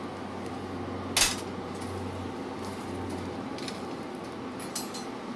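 Iron bars and tongs clinking against each other on a coal forge hearth as the fire is worked, with one sharp clank about a second in and a few lighter clinks, over the steady rush of the forge fire.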